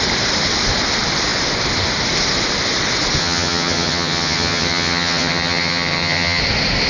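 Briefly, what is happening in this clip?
A river in flood rushing past the bank and spilling over a low-head dam: a steady, even rush of water.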